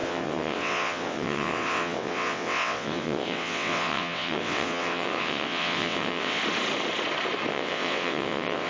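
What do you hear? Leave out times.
Diesel truck engine idling steadily.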